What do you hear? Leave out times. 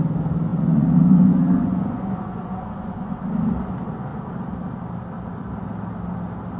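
Car engine and road drone heard from inside the cabin as the car accelerates from about 23 to 45 mph.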